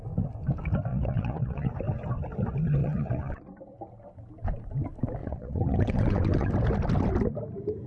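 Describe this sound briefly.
Scuba regulator breathing heard underwater.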